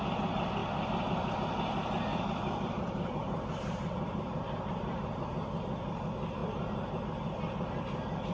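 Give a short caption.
Diesel passenger train standing at a station, its engine idling with a steady low hum.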